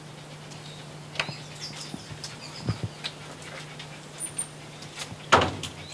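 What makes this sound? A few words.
bird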